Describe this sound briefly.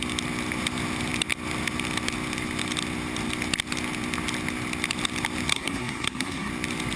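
Supermoto motorcycle engine running at a steady highway cruise, its drone holding one pitch, under a constant rush of wind and rain on the microphone.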